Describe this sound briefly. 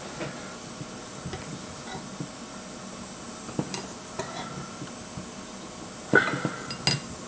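Scattered clinks and knocks of metal engine parts being handled and set down on a workbench: a Saab B234 timing cover and its oil-pump pieces.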